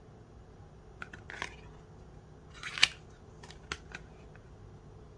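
Tarot cards being handled: a few light clicks and two short swishes of a card sliding against the deck, the louder one about two and a half seconds in.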